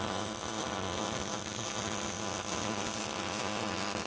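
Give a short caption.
Electric arc welder running a continuous weld bead, a steady buzzing crackle, as the tacked-in steel pipes are welded to the heat exchanger's end plate.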